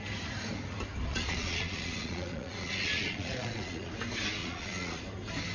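Long metal spatula scraping around the bottom of a large metal kadhai of boiling milk in repeated strokes, stirring milk as it is reduced to mawa (khoa).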